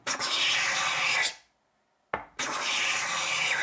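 Homemade scraper with a utility-knife blade set in a wooden block, drawn along a softwood board: two long scraping strokes of about a second each with a pause between, each opened by a light tick as the blade meets the wood.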